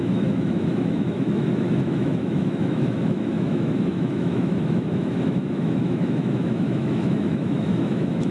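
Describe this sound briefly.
Jet airliner's engines at takeoff thrust, heard inside the cabin during the takeoff roll: a loud, steady, deep rumble.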